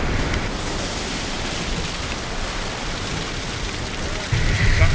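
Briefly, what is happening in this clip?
Wind and water rushing past a Volvo Ocean 65 racing yacht sailing fast in rough seas, with spray spattering on deck and a few sharp knocks.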